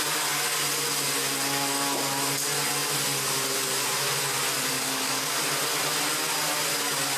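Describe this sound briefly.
Tricopter's three electric motors and propellers running steadily in a hover, a buzzing whir whose pitches waver slightly as the motor speeds are adjusted.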